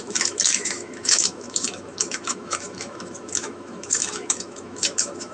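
Crinkly snack wrapper of a Góralki wafer bar crackling in short, irregular crackles as it is opened by hand.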